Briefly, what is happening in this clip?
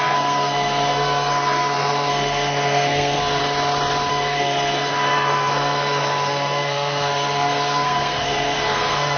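Stihl handheld leaf blower running at a steady pitch, blowing hedge clippings across a tarmac driveway.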